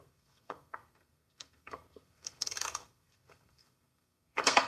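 Light metallic clicks and clinks of a socket wrench on a string of extension adapters being worked onto a fastener, with a short run of rapid clicking about two and a half seconds in and a louder clatter near the end.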